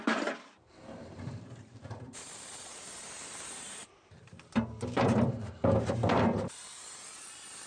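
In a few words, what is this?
aerosol spray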